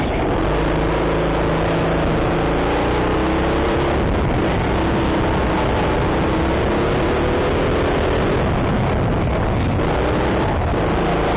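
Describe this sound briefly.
Go-kart motor running flat out, heard loud on the kart's onboard camera, its pitch repeatedly rising and falling as the throttle is lifted and reapplied through the corners.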